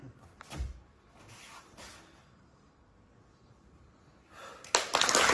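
A soft thump about half a second in, then, about four and a half seconds in, a large audience bursts into applause, loud, dense clapping that carries on.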